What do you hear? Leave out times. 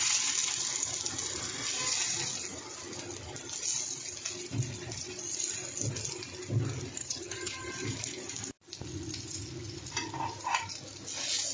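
Chicken kababs sizzling as they shallow-fry in oil on a flat iron tawa. Scattered clinks and scrapes come from a metal spoon and spatula against the pan as the kababs are turned.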